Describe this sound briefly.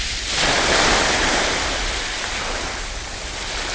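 Surf breaking and washing on a sandy beach.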